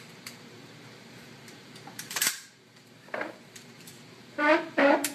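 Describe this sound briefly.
Gunshots on an indoor shooting range.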